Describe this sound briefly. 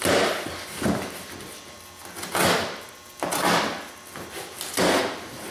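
Cardboard shipping box being cut and pulled open by hand and its cardboard packing shifted.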